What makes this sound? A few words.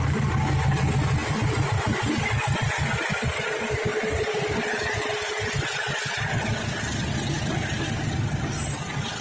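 train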